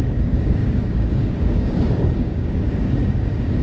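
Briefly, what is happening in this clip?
Cabin noise inside a Shinkansen Hikari running at high speed, around 270 km/h: a steady, deep rumble with a thin, steady high whine over it.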